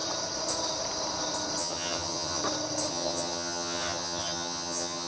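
A steady, high-pitched chorus of insects.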